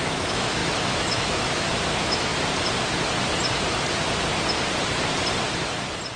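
Steady outdoor background hiss with a few faint, scattered high chirps, fading out just before the end.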